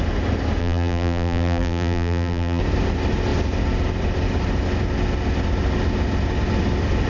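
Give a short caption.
Truck cab noise at highway speed.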